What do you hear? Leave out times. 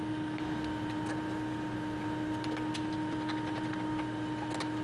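Scattered small metal clicks and taps as titanium parts are seated in a steel machining fixture and the hold-down screws are turned with a hex key.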